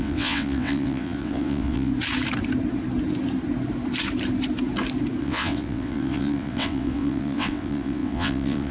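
Thick slime being squeezed and folded by hand, giving short, sharp clicks and pops about once a second over a faint steady low hum.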